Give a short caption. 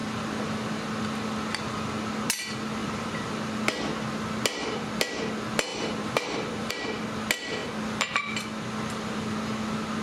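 Blacksmith's hammer striking hot steel on an anvil.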